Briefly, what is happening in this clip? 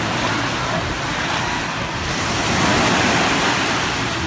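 Small waves washing onto a sandy beach, swelling louder a few times, with wind blowing on the microphone.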